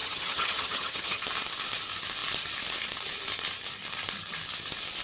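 A single spice-coated potato slice sizzling in hot oil in a frying pan: a steady, even hiss.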